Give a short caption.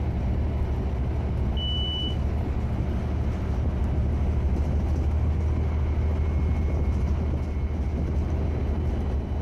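Scania OmniCity single-deck bus's rear-mounted diesel engine running, heard from inside the passenger saloon as a steady low drone with road noise.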